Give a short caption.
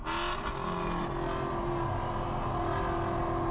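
Infiniti Q50 3.0t's twin-turbo V6 pulled hard at full throttle, heard from inside the cabin.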